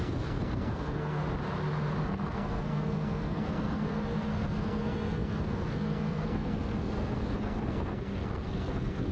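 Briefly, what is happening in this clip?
Sport motorcycle engine running at road speed, with heavy wind rush over the camera microphone. The engine note steps up and down a few times.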